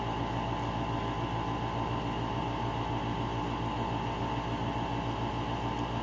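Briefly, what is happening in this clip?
A steady machine hum with several fixed tones, even and unchanging throughout.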